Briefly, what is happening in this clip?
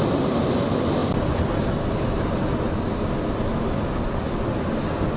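Steady roar of hot air balloons being heated and inflated at the launch field, from propane burners and inflation fans.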